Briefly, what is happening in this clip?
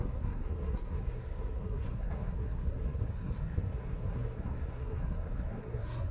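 Wind buffeting the microphone and tyre rumble from a moving bicycle: a dense, steady low rumble with scattered light clicks and a faint steady hum.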